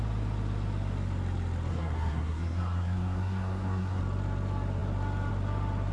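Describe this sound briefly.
Minneapolis Moline G900 tractor's six-cylinder LP-gas engine running steadily as the tractor is driven off.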